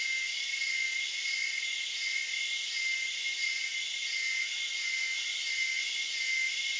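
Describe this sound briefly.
Cicada chorus.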